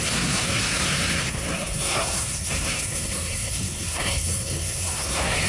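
Gas welding torch flame burning with a steady hiss as it heats the seam between two steel sheets, with a steady low hum underneath.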